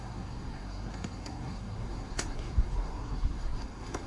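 A steady high-pitched insect drone in forest, broken by a few sharp clicks and low rumble of handling noise.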